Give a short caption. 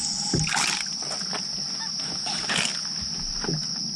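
Crickets trilling steadily in a high chorus.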